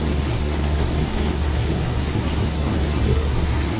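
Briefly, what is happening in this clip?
Inflatable boat's outboard motor running at a steady speed, with a constant rush of wind and water noise over it.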